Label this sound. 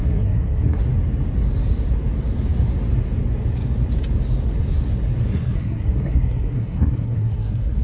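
car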